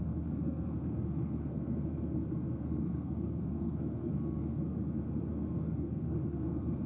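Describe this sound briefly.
Steady airliner cabin noise in flight, the engine and airflow rumble heard from inside the passenger cabin, with a faint steady whine above it.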